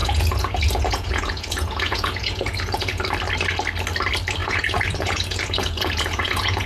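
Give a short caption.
Small indoor tabletop water fountain, its little waterfall trickling and splashing steadily into the basin, with fine drips throughout.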